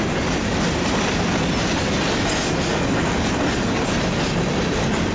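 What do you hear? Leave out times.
Freight cars of a mixed freight train rolling past: the steady, loud noise of steel wheels on the rails.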